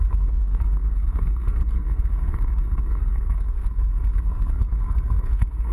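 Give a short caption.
Steady low rumble of wind and ride vibration picked up by a GoPro HD Hero mounted on a mountain bike's handlebar as the bike rolls down a gravel track and onto wet pavement.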